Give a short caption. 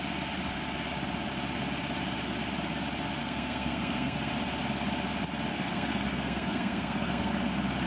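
Farm tractor's diesel engine running as it pulls a loaded manure spreader, growing louder as it approaches.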